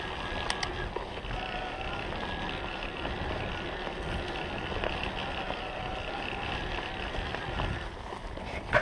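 Mountain bike riding along a dirt singletrack, heard from the bike: a steady rush of wind and tyre noise with rattling from the bike. A louder scrape comes near the end.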